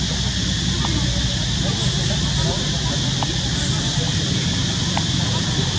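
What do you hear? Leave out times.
Steady outdoor background noise.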